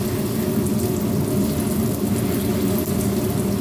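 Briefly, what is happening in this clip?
Hotteok frying in margarine on a flat steel griddle, sizzling steadily over a low hum.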